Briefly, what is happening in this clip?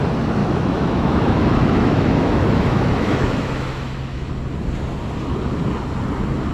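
Small ocean waves breaking and washing up the sand at the shoreline.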